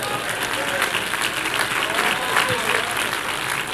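Light applause from a church congregation, with scattered voices calling out in the background.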